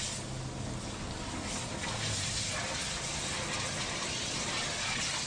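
Water spraying hard from a car-wash hose onto a car: a steady rushing hiss that swells at moments.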